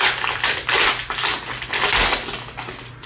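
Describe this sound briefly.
Foil trading-card pack wrapper being crinkled and opened by hand: a few scattered rustles.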